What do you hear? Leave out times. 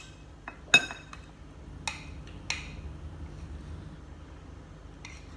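A metal spoon clinking against a glass bowl and a small glass cup while eating. There are several sharp clinks.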